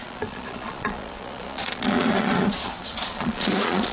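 Small objects being set down and shifted on a concrete tray on a wooden nightstand: a couple of light clicks, then a longer rubbing scrape about two seconds in and a shorter one near the end.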